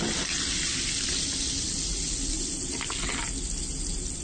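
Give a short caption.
Carbonated water poured over ice cubes in a glass, faint.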